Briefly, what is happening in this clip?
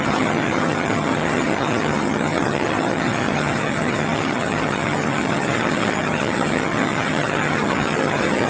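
Heavy rain pouring down steadily, an even, unbroken hiss of the downpour.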